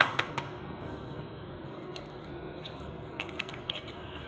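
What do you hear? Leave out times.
Glass bowls and a wire whisk clinking against a glass mixing bowl.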